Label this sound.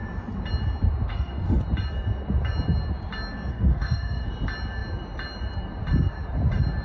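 train bell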